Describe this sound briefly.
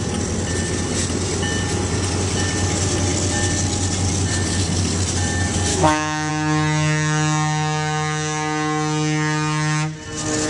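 A diesel switcher locomotive's old single-chime horn sounding three blasts.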